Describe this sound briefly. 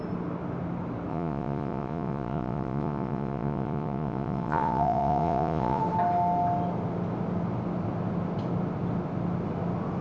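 Steady hum and rumble of an MTR M-Train running, heard inside the passenger car.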